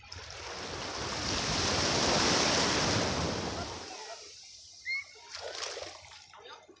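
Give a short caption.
Small waves breaking and washing up a sandy shore right at the water's edge.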